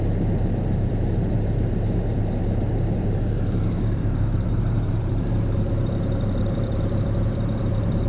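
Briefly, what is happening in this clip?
2017 Bobcat T740 compact track loader's diesel engine idling steadily, heard from the operator's cab, with an even low hum that does not rise or fall.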